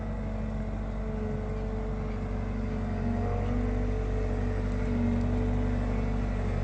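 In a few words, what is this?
skid steer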